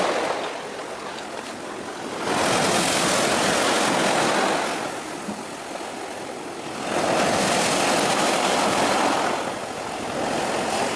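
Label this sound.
waves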